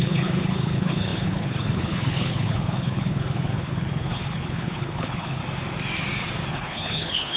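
A motor vehicle's engine running steadily and slowly fading away, with a few short high chirps near the end.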